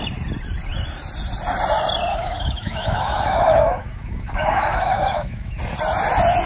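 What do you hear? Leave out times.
Arrma Senton Mega RC short-course truck with a HobbyWing Max10 SCT brushless ESC and 3660 4000KV motor on 3S, driven in about five short throttle bursts. The motor and gears whine up and down in pitch with each burst, along with tyre noise on concrete.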